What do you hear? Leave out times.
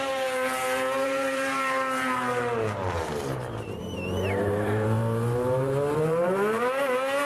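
Boosted 13B two-rotor rotary engine in a Suzuki van revving up and held at high revs during a burnout.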